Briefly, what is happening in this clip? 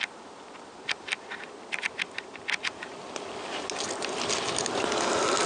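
Water dripping into a small pool in a tree-trunk junction: a dozen or so sharp, irregularly spaced drip ticks.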